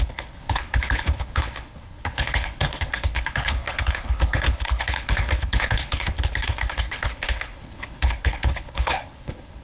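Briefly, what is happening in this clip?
Rapid computer keyboard typing, a fast run of key clicks with short pauses.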